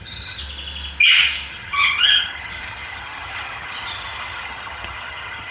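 Pet budgerigars calling: one loud sharp call about a second in, then a few shorter calls stepping in pitch, over a faint steady background.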